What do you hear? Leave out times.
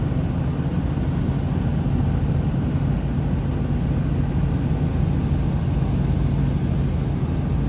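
Steady engine drone of a small aircraft, heard from on board, with a constant low hum that does not change.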